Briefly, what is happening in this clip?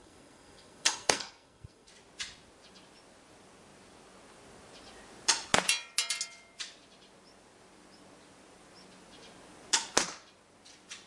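KWC Taurus PT24/7 spring-powered airsoft pistol being fired.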